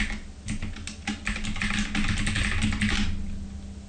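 Typing on a computer keyboard: a quick run of keystrokes entering a terminal command, stopping a little over three seconds in.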